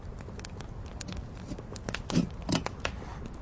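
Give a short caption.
Wood campfire crackling, with sharp pops at irregular intervals.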